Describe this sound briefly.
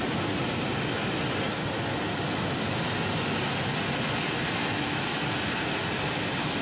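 Tomato bubble washing machine running: air bubbling churns the water in the stainless-steel tank while spray nozzles shower it, a steady rushing water noise with a machine hum underneath.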